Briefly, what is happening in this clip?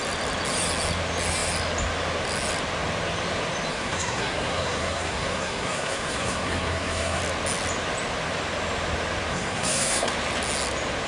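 Steady rush of creek water flowing over shallow riffles.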